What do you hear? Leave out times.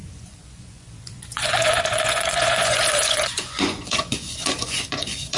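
Small metal clicks and knocks as the parts of a hurricane lantern are handled and fitted.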